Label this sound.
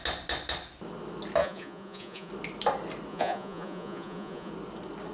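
food prep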